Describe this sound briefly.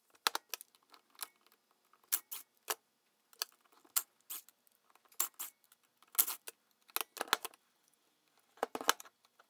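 Screws, a screwdriver and the switch-box cover of a 1930s Syntron electric hammer clinking and clicking against a metal plate as the switch box is taken apart.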